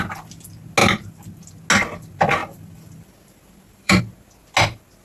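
A metal spoon clinking against a ceramic baking dish while chicken is stirred through a thick marinade: about six separate sharp taps at uneven intervals, with quiet between them.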